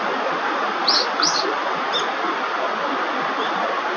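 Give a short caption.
A common kingfisher's high, shrill calls.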